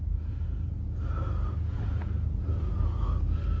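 A man's heavy breathing over a low, steady hum.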